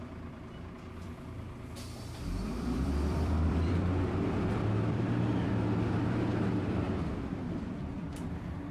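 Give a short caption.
Dennis Dart SLF single-deck bus with an East Lancs body, heard from inside the saloon: the diesel engine and drivetrain fall in pitch as it slows.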